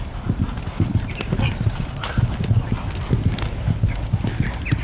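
Hoofbeats of a horse landing over a jump and cantering on across a sand arena: a run of dull low thuds.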